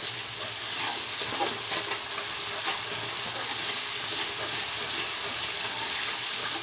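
Masala of onion paste, ginger-garlic paste and ground spices sizzling steadily as it fries in oil in an aluminium kadhai, stirred with a steel spoon.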